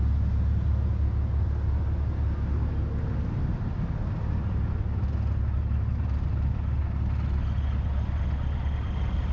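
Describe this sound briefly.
Fire truck engine idling with a steady low rumble.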